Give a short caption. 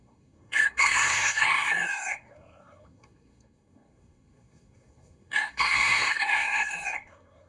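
Sebright bantam roosters crowing.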